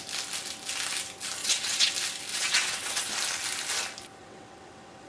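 Thin clear plastic wrapper crinkling and crackling as it is pulled off a small mochi squishy toy by hand, stopping about four and a half seconds in.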